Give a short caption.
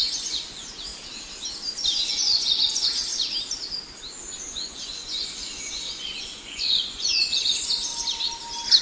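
Small birds chirping and twittering in repeated busy bursts of high, quick notes with sharp downward-sweeping calls.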